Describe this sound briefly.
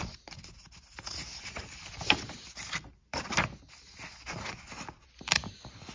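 Paper rustling and crinkling as an envelope is torn open and the folded card letter inside is unfolded and handled, in short irregular bursts.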